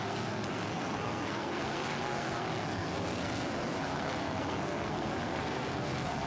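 A field of short-track race cars running hard around the oval, a loud steady drone of many engines with faint pitches rising and falling as cars pass. The sound is so loud that it sits at the recording's limit throughout.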